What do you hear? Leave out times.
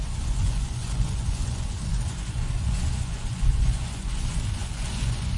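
Heavy rain hissing on a car's windshield and roof, heard from inside the cabin, over the steady low rumble of the car's engine and tyres on the wet road.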